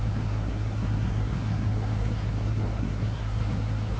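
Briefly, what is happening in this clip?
Steady engine and road drone of an airport apron bus, heard from inside the cabin while it drives, with a strong low hum that holds unchanged throughout.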